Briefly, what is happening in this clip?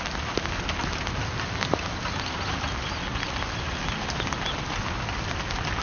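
Rain falling steadily: an even hiss with scattered drop ticks. The level and tone change abruptly a few times where recordings are cut together, one stretch carrying a low rumble beneath the rain.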